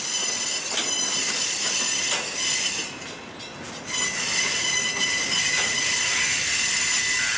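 Freight cars, steel coal hoppers and a gondola, rolling close past: steel wheels grinding on the rail with a few clacks, and a steady high wheel squeal that grows stronger about halfway through.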